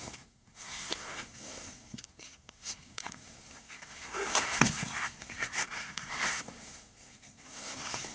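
Handling noise: rustling with scattered small clicks and scrapes as a compact pistol and its magazines are handled over a foam-lined plastic case, with a sharper knock about four and a half seconds in.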